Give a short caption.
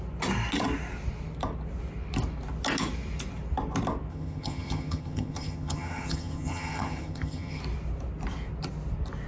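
Screwdriver tightening the screws beside a shower valve cartridge: scattered small clicks and scrapes of the metal tip on the screw heads.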